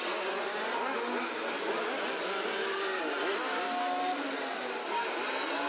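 Several 1:5 scale petrol RC Formula 1 cars racing, their small two-stroke engines overlapping and rising and falling in pitch as they accelerate and brake through the corners.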